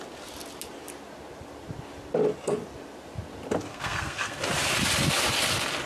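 A couple of sharp knocks a little over two seconds in, then from about four seconds on the steady rustle of a large camping tarp being thrown over a rope ridgeline and spread out by hand.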